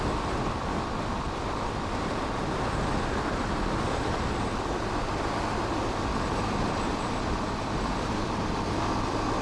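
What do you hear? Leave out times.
Yamaha Fazer 250's single-cylinder engine running steadily at highway cruising speed, under a constant rush of wind and road noise.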